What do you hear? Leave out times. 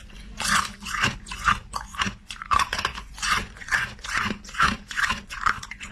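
A person biting and chewing frosty white ice cubes close to the microphone.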